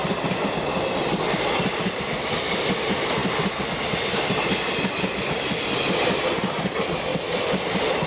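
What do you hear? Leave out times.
ICF passenger coaches of an express train running past on the rails, a steady rumble with rapid wheel clatter.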